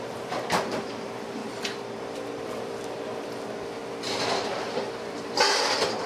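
Knife scraping and cutting against a wooden cutting board in uneven strokes, with a couple of sharp knocks, over a faint steady hum.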